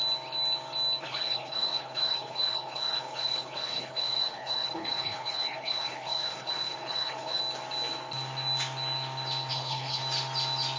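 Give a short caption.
Steady electric hum of an egg incubator and brooder cabinets, with a thin high whine running through it. Chukar partridge chicks cheep faintly, with a few short rising peeps.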